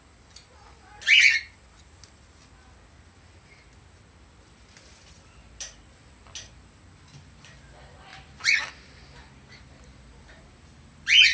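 Three short, loud squawks from a small parrot: one about a second in, one about eight and a half seconds in and one near the end, with a few faint ticks between them.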